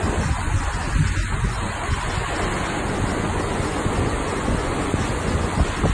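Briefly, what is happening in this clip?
Steady rush of whitewater rapids pouring over the lip of a waterfall.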